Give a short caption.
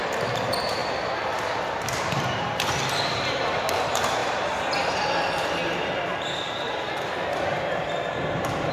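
Badminton rally: rackets striking the shuttlecock in short sharp cracks at irregular intervals, with players' footfalls thudding on the wooden court. Chatter from people around the hall runs underneath.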